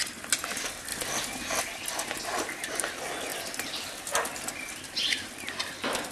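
Knife blade cutting through stacked layers of raw baklava dough along a wooden ruler: a run of small scratchy clicks and rasps.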